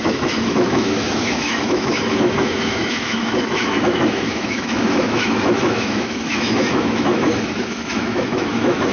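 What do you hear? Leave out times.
KRL Commuter Line electric multiple-unit train passing close by at speed, its wheels clattering over the rail joints in a steady run of clicks.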